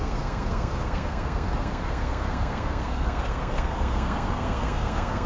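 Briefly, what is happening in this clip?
City street ambience: steady road traffic passing, with a constant low rumble.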